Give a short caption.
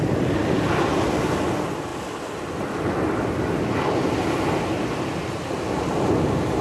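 Small sea waves breaking and washing up over a pebble beach, the surf rising and falling with each wave. Wind buffets the microphone throughout.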